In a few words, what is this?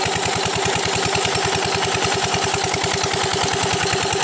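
water pump engine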